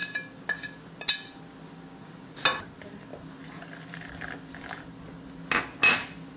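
A metal spoon clinks against a ceramic plate several times. About six and a half seconds in, an electric blender starts abruptly and runs loud and steady, grinding soaked chilies, Bengal gram, garlic and spices into a chutney paste.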